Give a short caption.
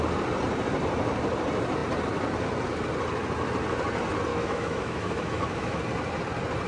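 Somkid Karnchang rice combine harvester's engine running steadily.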